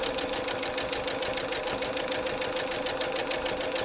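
Electric sewing machine running at a steady speed, sewing a straight stitch: a fast, even ticking of the needle mechanism over a steady motor hum.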